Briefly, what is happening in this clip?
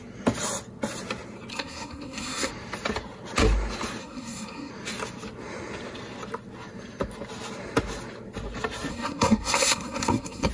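VHS tape cassettes in their cases handled and set down on a desk: scattered clicks and knocks.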